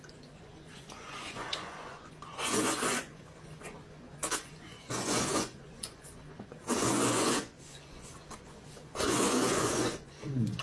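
A man slurping noodles from a bowl: four long, noisy slurps a couple of seconds apart.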